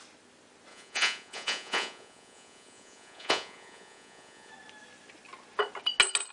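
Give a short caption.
Glassware and kitchen utensils being handled on a counter.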